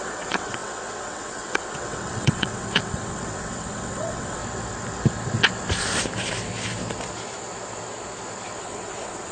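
Insects calling steadily in a faint high-pitched drone, with a few sharp clicks and taps scattered through, the loudest about three and five and a half seconds in, and a brief rustle just after.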